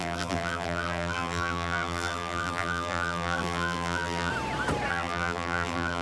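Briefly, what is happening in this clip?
Several police car sirens sounding together: one in a fast yelp, the others in a slow wail that rises, holds.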